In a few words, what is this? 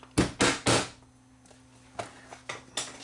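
tape cartridge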